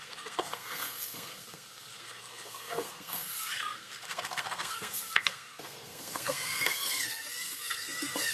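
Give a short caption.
Power tool working hardwood: a high whine whose pitch dips and recovers again and again as the tool bites into the wood, with a few sharp knocks.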